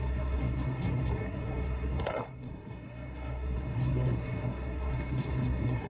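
Damp bath bomb mix of bicarbonate of soda and citric acid being scooped by gloved hands and packed into a round metal mould: crumbly, gritty scraping and crackling over a steady low rumble, with one sharp metallic knock about two seconds in. The sound cuts off abruptly near the end.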